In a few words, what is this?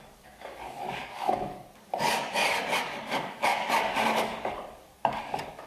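hand plane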